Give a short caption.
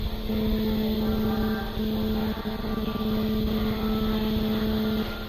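A steady mechanical hum with a low rumble under it.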